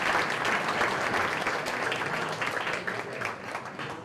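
Audience applauding, many hands clapping together, dying away over the last second or so.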